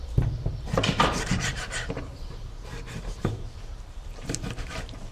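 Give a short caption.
Knife cutting raw chicken wings on a plastic cutting board, with a handful of irregular knocks of the blade against the board and short scraping sounds.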